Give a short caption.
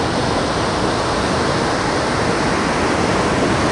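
Ocean surf breaking and washing up the shore in a continuous rush that swells and eases, with wind buffeting the microphone.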